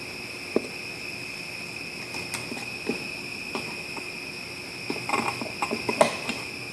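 Small metallic clicks and clinks of a 50-amp 240-volt receptacle, its mounting clips and an old plug being handled and worked on, scattered at first and busier about five and a half seconds in. A steady high-pitched whine sounds behind them.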